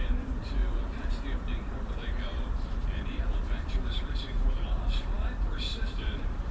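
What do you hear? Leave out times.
Steady low rumble of a car's engine and tyres heard from inside the cabin as it drives along the track. An indistinct voice talks over it.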